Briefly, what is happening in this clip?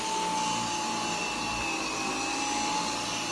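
G-Tech AirRam 2 cordless upright vacuum cleaner running while vacuuming carpet: a steady motor whine whose pitch wavers slightly up and down.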